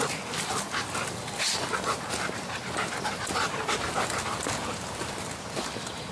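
Footsteps on a dirt forest trail with panting breaths, likely the dogs panting in the heat, and one short, louder brushing noise about one and a half seconds in.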